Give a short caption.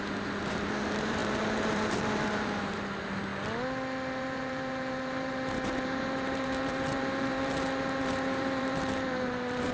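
Electric motor and propeller of a PopWing flying wing in flight, heard from its onboard camera.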